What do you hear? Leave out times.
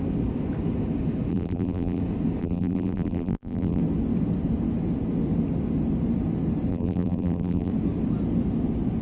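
Airbus A320 cabin noise from a window seat beside the engine on approach: a steady low rumble of jet engine and airflow.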